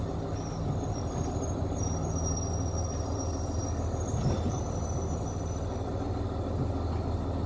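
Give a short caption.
Sri Lankan passenger train rolling slowly through a rail yard, heard from on board.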